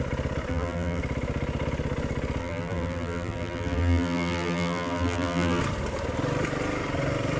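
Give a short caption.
Dirt bike engine running while being ridden, its pitch rising and falling with throttle and gear changes.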